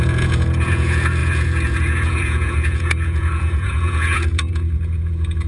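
Steady low droning hum with a fast fluttering pulse. The higher hiss drops away about four and a half seconds in.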